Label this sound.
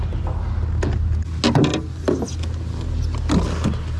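trolling motor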